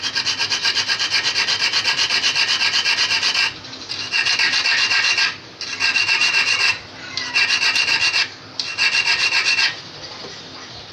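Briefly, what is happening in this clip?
Small needle file rasping on the steel point and barb of a fishhook.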